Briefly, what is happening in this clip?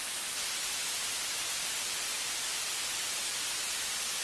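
Steady static hiss, even and unbroken, strongest in the high range, with no other sound standing out of it.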